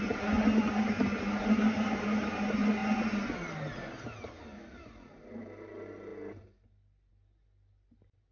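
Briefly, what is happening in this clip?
Stand mixer motor running steadily while it mixes bread dough.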